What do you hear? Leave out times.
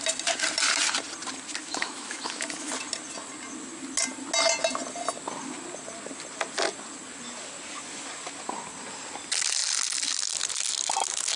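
Metal cookware of a Trangia Storm Cooker clinking and knocking as it is handled and assembled.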